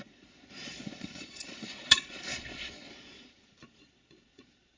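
Steel four-way cross lug wrench being handled and fitted to the wheel nuts, light metallic clinks and rustling, with one sharp metal click about two seconds in.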